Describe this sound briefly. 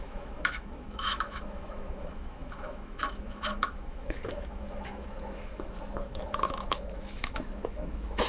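A swimming crab's shell being cracked and pulled apart by hand, close to the microphone: the top shell prised off, legs snapped and the body split, in a long run of sharp crackles, snaps and scrapes that come in clusters.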